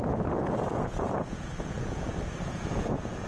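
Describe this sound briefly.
Wind buffeting the microphone of a camera riding on a moving motorbike, a steady low rumble with gusty surges, over engine and road noise.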